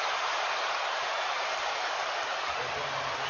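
Arena crowd cheering, a steady wash of crowd noise during a fast-break dunk.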